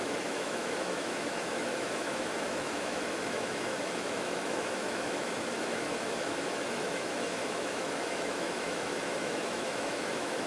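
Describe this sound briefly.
Bench polishing lathe running steadily, a buff loaded with white polish spinning against a metal ring, together with the steady fan noise of a dust-collector polishing hood.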